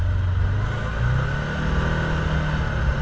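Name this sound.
side-by-side engine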